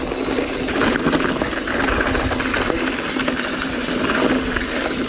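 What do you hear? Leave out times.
Mountain bike descending a loose, rocky dirt trail: a steady rush of wind on the mounted camera's microphone mixed with tyre and bike rattle over gravel, with a constant low hum underneath.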